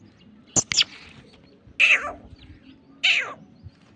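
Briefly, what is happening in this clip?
Black francolin calling.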